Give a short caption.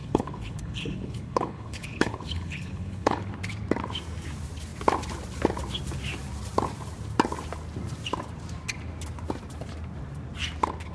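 Tennis balls being hit back and forth in a fast practice rally on a hard court.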